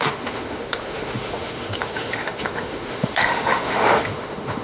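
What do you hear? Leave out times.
A Cavalier King Charles Spaniel crunching and chewing small dog treats while nosing over little plastic shot-glass cups, with irregular sharp clicks and taps as the cups tip.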